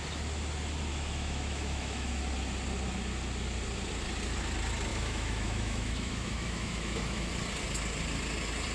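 Tempe gembus and long beans cooking in a wok with a little water, with steady simmering and sizzling and a metal spatula stirring, over a continuous low rumble.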